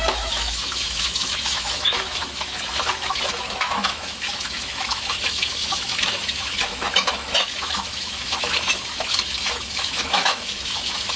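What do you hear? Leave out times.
Tap water running and splashing onto stainless steel plates as they are rinsed by hand, with metallic clinks of the steel dishes knocking against each other now and then.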